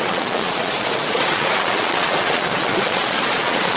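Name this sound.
waves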